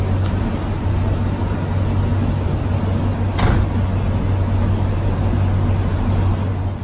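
The boot lid of a BMW F10 closing under a retrofitted powered tailgate with vacuum soft close, shutting with one brief thud about three and a half seconds in, over a steady low hum.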